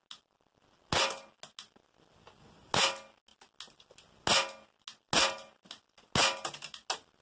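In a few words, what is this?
airsoft pistol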